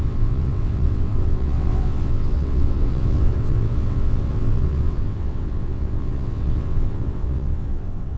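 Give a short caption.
Car interior noise while driving at motorway speed: a steady low engine and road drone mixed with tyre noise.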